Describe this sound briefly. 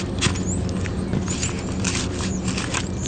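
Foam egg carton crunching and crackling as Florsheim Essex leather dress boots stomp on it, in bursts of sharp cracks with the soles scraping on concrete.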